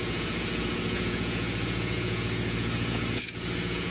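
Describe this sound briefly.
A steady, low mechanical drone, like an engine idling, with a few sharp metallic clinks from tools on the engine.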